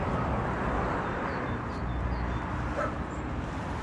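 A dog gives a single short bark or yip about three seconds in, over a steady low background rumble.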